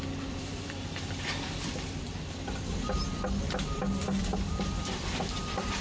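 Hyundai HX220AL excavator's diesel engine running steadily at work. From about two and a half seconds in there is a run of rapid clicks and knocks, with a short high beep repeating about once a second.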